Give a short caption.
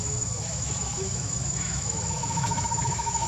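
Insects chirring in a steady high-pitched drone.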